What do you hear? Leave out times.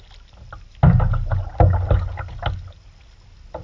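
Kayak paddling.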